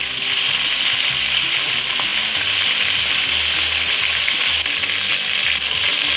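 Beef chunks sizzling steadily as they sear in hot vegetable oil in a Dutch oven.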